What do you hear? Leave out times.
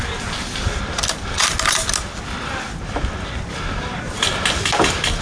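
Airsoft guns firing.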